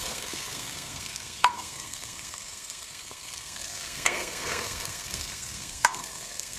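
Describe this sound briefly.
Smash burgers and buttered buns sizzling steadily on a Blackstone flat-top griddle.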